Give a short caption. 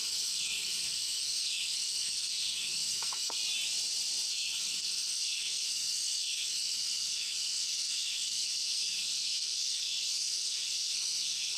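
Dense, steady high-pitched chorus of insects such as crickets, a continuous shrill trilling that does not let up.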